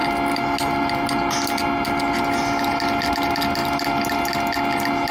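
Small, irregular metallic ticks as a loosened 7 mm nut is spun off its stud by hand on an ice-machine water pump housing, over a faint steady hum.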